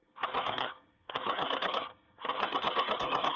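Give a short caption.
Airsoft gun firing on full auto in three short bursts, each a rapid rattle of shots, the last one the longest, fired close to the microphone.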